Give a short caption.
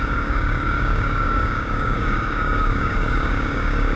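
Yamaha Grizzly 700 ATV's single-cylinder engine running as it rides along a trail.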